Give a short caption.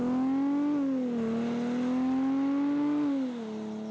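Mercedes-Benz SLK 350 (R171) V6 through a Piecha QUADRO quad-tip exhaust, taking off from a standstill under hard acceleration.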